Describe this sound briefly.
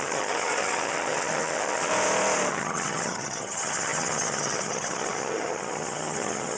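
Demolition-derby truck engine heard from inside the cab, revving up and easing off repeatedly.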